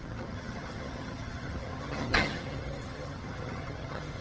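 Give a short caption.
Volvo high-reach demolition excavator's diesel engine running steadily with a hydraulic drone, while its crusher jaws knock and clatter through concrete rubble.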